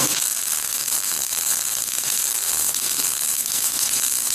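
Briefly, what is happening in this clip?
Wire-feed (MIG-type) welding arc laying a bead on a steel-tube frame joint.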